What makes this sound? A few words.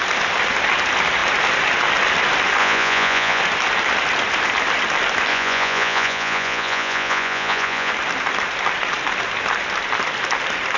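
audience applause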